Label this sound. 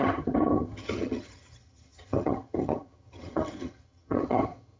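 aerosol spray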